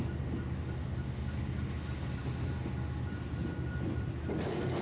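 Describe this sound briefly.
A rail vehicle running over a tram–railway level crossing.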